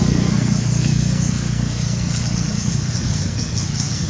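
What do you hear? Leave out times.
Outdoor ambience.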